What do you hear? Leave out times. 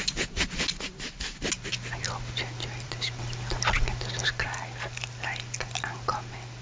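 Soft whispering over scattered light taps and clicks.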